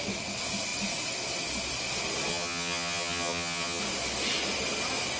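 Miniature 15-inch-gauge steam locomotive standing at rest, hissing steam steadily. About four and a half seconds in, the hiss briefly turns brighter.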